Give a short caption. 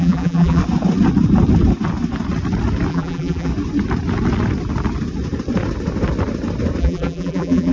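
Sri Lanka Railways class S13 diesel multiple unit running on the track, with a repeated knocking from a wheel that has a flat spot worn on its tread.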